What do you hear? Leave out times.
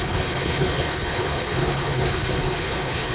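Glassblowing bench torch burning with a steady, even rushing noise that does not change.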